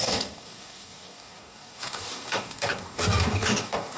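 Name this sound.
pot and spoon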